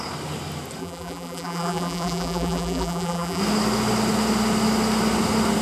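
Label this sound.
concrete mixer engine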